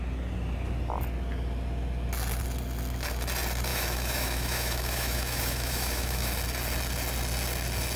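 Engine-driven welder's diesel engine running steadily, its Perkins 403D-11 engine under load. About two seconds in, a welding arc strikes with a steady crackling hiss, and a second arc joins about a second later as two operators weld at the same time.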